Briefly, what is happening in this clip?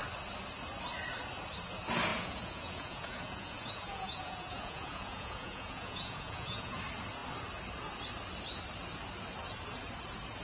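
Steady, high-pitched drone of an insect chorus outdoors.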